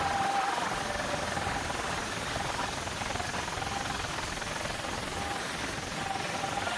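Truck-mounted DJ sound system playing very loud to a packed crowd, heard as a dense, steady wash of noise with a faint wavering tone running through it.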